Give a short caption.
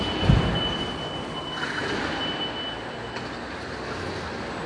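Joloda Trailerskate automatic truck-loading system running, carrying a load of stacked truck tyres along its track.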